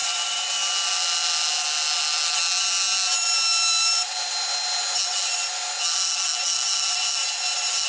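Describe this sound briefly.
Dremel rotary tool running at high speed with its bit grinding into aluminum plate: a steady high whine over a rough rasping scrape that flutters as the bit is pressed into the metal.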